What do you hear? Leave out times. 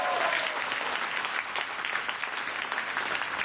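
Many people applauding.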